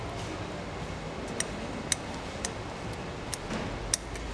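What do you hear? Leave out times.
Metal kitchen shears snipping through mantis shrimp shells.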